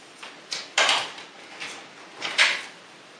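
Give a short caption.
Plastic parts of a Tyramigo transforming robot toy clicking, snapping and knocking as they are popped off, reconnected and folded from robot into dinosaur mode: irregular short clacks, several in quick runs.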